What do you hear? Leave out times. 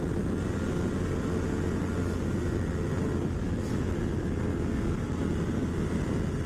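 Yamaha R3's parallel-twin engine running steadily at high highway speed, around 165 km/h, under heavy wind rush on the microphone.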